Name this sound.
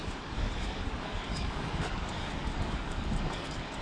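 wind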